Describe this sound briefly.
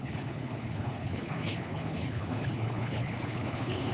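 Steady road traffic: cars, motorcycles and a box truck driving past, a continuous engine hum and tyre noise.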